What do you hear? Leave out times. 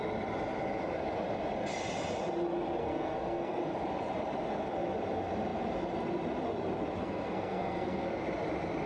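Steady engine drone from the sound modules of radio-controlled model trucks.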